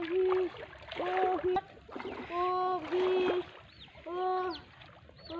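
Water splashing in a shallow flooded pond as a fish is pulled out on a line, under repeated long, drawn-out "oh" exclamations.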